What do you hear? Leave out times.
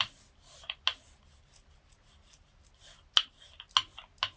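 A rubber brayer rolling black acrylic paint across a gel printing plate.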